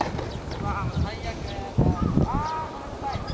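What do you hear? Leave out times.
Tennis court sounds.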